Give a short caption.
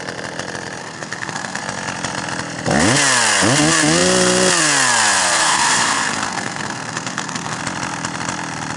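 Dolmar 120si two-stroke chainsaw idling steadily.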